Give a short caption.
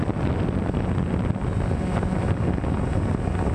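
Quadrotor drone's propellers buzzing up close, a steady pitched hum.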